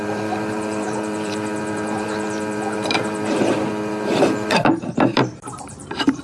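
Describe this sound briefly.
Pine boards set down and handled on a wooden worktable with a few loud knocks.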